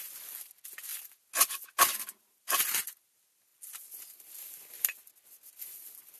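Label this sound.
tinder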